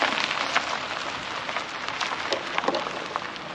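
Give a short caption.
A car towing a small camping trailer rolls slowly over a gravel road.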